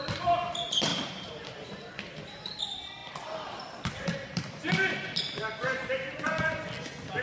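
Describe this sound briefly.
Basketball dribbled on a hardwood gym floor.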